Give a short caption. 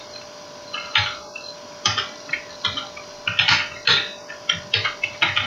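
Typing on a computer keyboard: irregular runs of key clicks, over a faint steady hum.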